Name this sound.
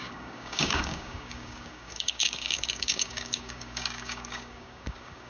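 keys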